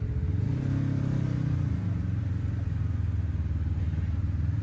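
Off-road vehicle engine revving up just under a second in, then running hard at steady high revs.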